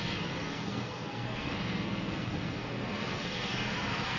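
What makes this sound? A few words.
engine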